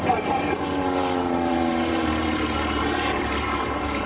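Propeller-driven aerobatic biplane flying overhead, its engine and propeller sound sliding steadily down in pitch as it goes past.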